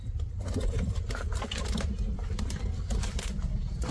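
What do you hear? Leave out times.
A run of irregular light clicks and taps over a steady low rumble.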